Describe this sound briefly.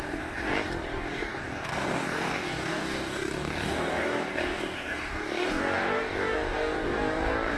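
A Kawasaki KLX110 pit bike's small single-cylinder four-stroke engine running at speed on a paved road.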